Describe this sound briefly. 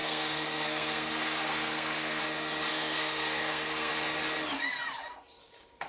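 Electric pressure washer running, its motor and pump humming steadily under the hiss of the water jet.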